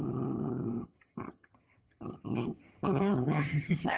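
Small black-and-tan dog growling in play over a chew toy: one steady growl for about a second, then shorter growls and vocal noises later on.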